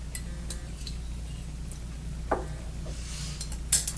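A spoon stirring in a mug, giving a few light clinks, with a sharper tap near the end, over a steady low electrical hum.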